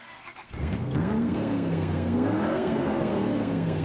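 An engine revving up and falling back twice, cut off abruptly at the end.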